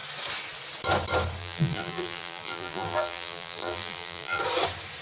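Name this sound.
frying food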